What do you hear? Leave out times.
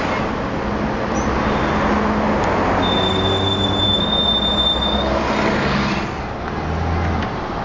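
Route buses driving past on a street, their engine noise swelling and fading as each goes by, over traffic noise.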